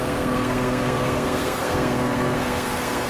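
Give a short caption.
Racing hovercraft engine running loudly at steady high revs.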